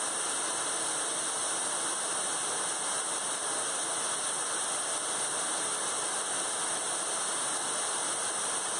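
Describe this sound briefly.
BPM-5 bi-propellant rocket engine firing on a test stand: the exhaust jet makes a loud, steady, unbroken rushing roar that holds even throughout.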